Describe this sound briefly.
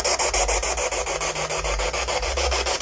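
Spirit box (radio-sweep ghost box) hissing with radio static and interference, with a fast, even pulsing as it sweeps through stations.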